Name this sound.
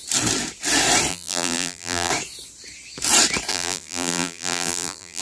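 hand saw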